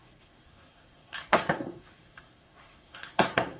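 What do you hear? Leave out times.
Hard plastic toy bombs dropping one at a time out of a thumb-wheel bomb bay and clattering onto a tabletop.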